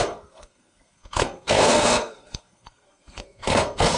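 Cordless drill running in several short bursts as it backs out the Torx screws holding a seatbelt guide inside a seat back, the longest burst near the middle.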